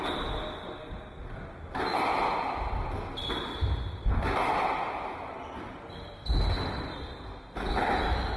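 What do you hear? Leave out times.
Squash rally.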